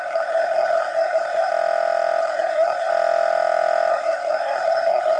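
Inverter-driven variable-speed refrigeration compressor running steadily at its lower speed of about 2000 rpm, a constant-pitch electric whine with no change in speed.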